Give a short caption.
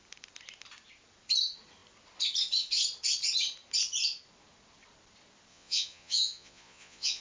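Peach-faced lovebird chick giving begging chirps while being spoon-fed.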